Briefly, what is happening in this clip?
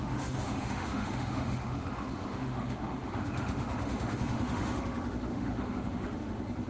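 Engines of a small concrete mixer and its lift machine running steadily as concrete is mixed, tipped into the hoist bucket and lifted.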